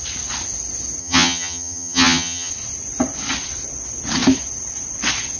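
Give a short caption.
Insects droning steadily in one high tone, with about a dozen scattered, irregular knocks and taps over it.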